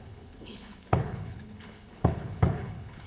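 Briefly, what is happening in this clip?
Hand drum struck in a slow, spaced rhythm.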